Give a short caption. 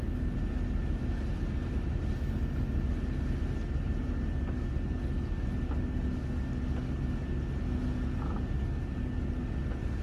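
Steady drone of a boat's engine running at constant speed, with a deep rumble, a hum and a thin high whine that hold unchanged.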